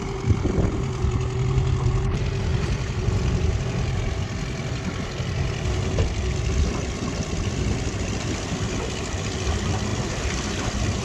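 Small Suzuki outboard motor running steadily, pushing a small aluminium boat along, with a steady rush of wind and water over it.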